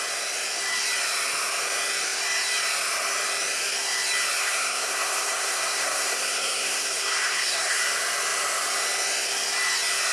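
GHD Duet Style hot-air straightener running, its fan blowing a steady rush of air over a steady hum and a thin high whine. The tone of the airflow swells and dips every second or two as the tool is drawn down through the hair.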